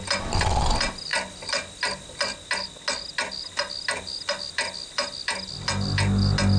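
A clock ticking faintly and evenly, about three ticks a second. A soft rustle comes about half a second in, and a low steady drone enters near the end.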